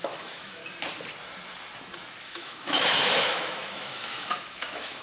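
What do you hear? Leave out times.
Steel barbell loaded with bumper plates to 303 lb, lifted in a clean and jerk. A few faint knocks come early.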